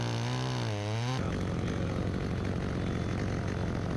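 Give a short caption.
Small gas top-handle chainsaw running, its engine revving up and down again and again.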